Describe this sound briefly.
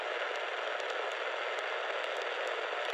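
Steady static hiss from a Midland emergency radio's speaker tuned to AM 1020, with the station's signal too weak to be heard through the noise.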